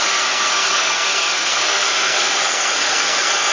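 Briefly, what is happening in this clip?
Bauer portable bandsaw's electric motor running with the blade spinning through its guide bearings, an extra bearing stacked on each outer bolt to keep the blade aligned.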